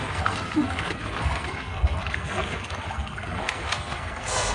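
Shallow water sloshing and splashing as children wade through it, with a louder splash near the end.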